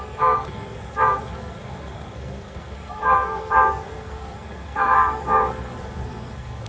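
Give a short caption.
Amtrak Coast Starlight's lead diesel locomotive sounding its multi-chime air horn as it approaches, over a low steady rumble.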